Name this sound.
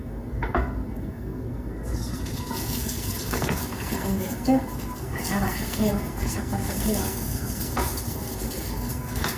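frying food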